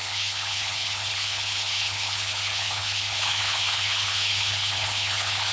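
Thinly sliced marinated beef sizzling in a hot oiled pan, a steady hiss that grows a little louder about three and a half seconds in.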